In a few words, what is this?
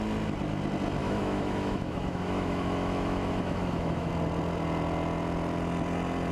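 motorcycle engine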